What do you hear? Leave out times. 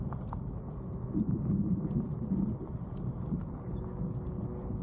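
Wind buffeting a handlebar-mounted camera and bicycle tyres rumbling over a rough road, with uneven bumps and swells.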